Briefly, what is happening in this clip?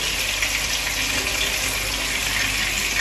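Steady sizzle of meatballs and peas frying in pans on the stovetop.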